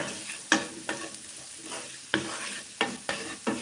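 Wooden spatula scraping and knocking against a nonstick frying pan as diced potatoes are stirred, about nine strokes at uneven intervals, over a faint sizzle of frying.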